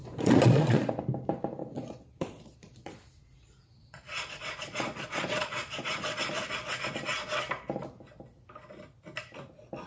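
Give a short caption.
Sharpened putty-knife scraper scraping old silicone sealer and gasket residue off the pump's metal mating face, in strokes.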